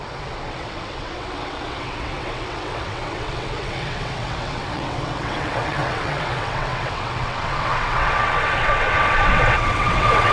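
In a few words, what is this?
airplane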